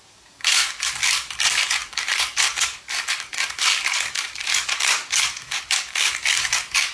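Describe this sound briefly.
Angstrom Aosu GTS2 M magnetic 4x4 speedcube having its layers turned quickly by hand: dense runs of plastic clicks and clacks.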